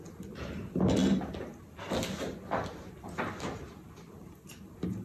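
Fabric and pattern pieces being handled and moved on a cutting table. There is a knock and rustle, the loudest sound, about a second in, then a few short sliding swishes and a small click near the end.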